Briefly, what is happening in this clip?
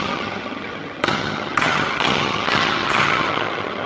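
Basketball dribbled on a hardwood court.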